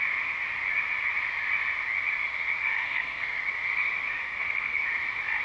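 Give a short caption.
Night-time ambient soundscape of an Apple Vision Pro environment.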